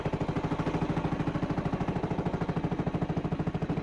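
Small pull-start boat engine running with a loud, rapid, even chugging beat.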